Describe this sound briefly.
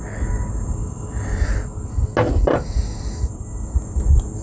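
Metal spoon clinking against a glass jar of pizza sauce while scooping and spreading sauce, with several sharp clinks. Crickets chirr steadily behind it.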